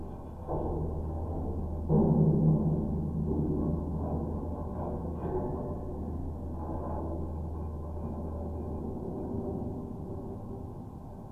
Good Vibrations, Bentonville, Arkansas, USA - Coler Bridge
Geophone recording from a bridge that suspends above the Good Vibrations Trail in Coler Mountain Bike Reserve.